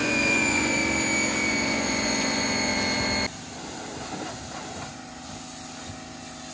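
Electric pressure washer's motor starting up with a high whine that rises and settles into a steady run. About three and a half seconds in it drops abruptly to a much quieter steady hum as the washer sprays.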